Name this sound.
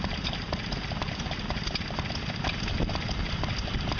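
stationary engine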